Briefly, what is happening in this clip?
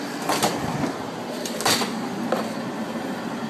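Scattered sharp clicks and knocks, about eight of them, over a steady low background hum.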